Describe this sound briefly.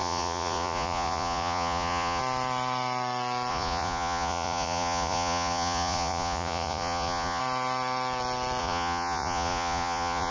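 Two-stroke chainsaw running at high revs under load, ripping lengthwise through a log. The engine note holds steady with slight wavering as the cut goes on.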